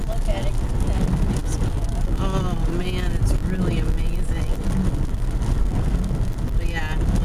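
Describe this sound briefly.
Steady low road and engine rumble inside a moving car.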